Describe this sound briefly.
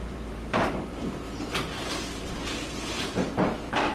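Kitchen drawers and cabinet doors being pulled open and pushed shut.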